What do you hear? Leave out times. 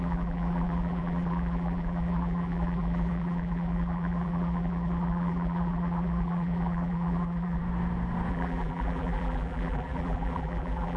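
1965 Mustang GT350R protouring car's engine running at a steady freeway cruise, heard from a hood-mounted camera over road and wind noise.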